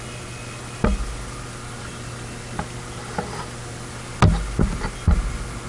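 Sharp knocks, one about a second in and three close together near the end, over a steady low hum.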